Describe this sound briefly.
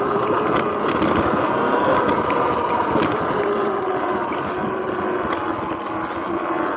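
Sur-Ron X electric dirt bike riding along a dirt single-track: the electric motor and drivetrain whine, rising and falling slightly with speed, over tyre noise, with frequent sharp clicks and knocks.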